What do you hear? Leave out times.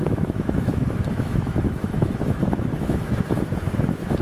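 Wind buffeting the microphone: a loud, steady rumble with a gusty crackle.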